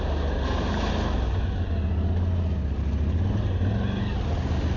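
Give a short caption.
ATV engine running while riding, its revs rising and falling again and again with the throttle.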